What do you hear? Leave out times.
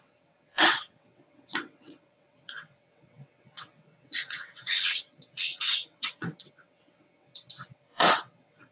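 Metal teaspoons clinking and scraping against each other and a glass mixing bowl as muffin batter is scooped and scraped into paper cups.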